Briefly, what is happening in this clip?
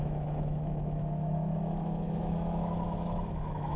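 Renault Twingo engine heard from inside the cabin at track pace.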